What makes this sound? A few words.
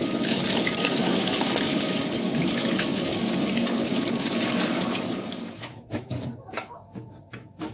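water tap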